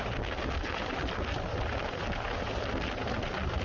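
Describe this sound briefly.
Wind rushing and buffeting against the microphone over the engine and road noise of an open vehicle moving at speed.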